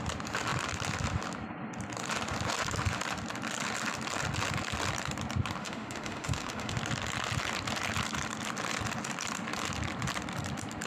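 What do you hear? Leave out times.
Plastic snack packets crinkling and crackling as hands handle and open them.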